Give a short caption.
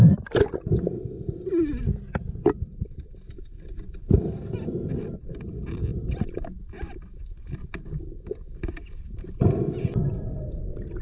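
Underwater sound of a speargun, its line reel and shooting line being handled by gloved hands: scattered sharp clicks and knocks over a steady low water rumble.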